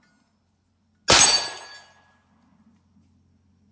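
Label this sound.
pistol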